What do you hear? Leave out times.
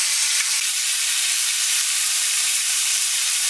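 Fish frying in shallow oil in a flat black metal pan, a steady sizzle.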